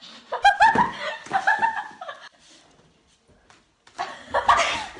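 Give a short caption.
Two girls laughing in two bouts.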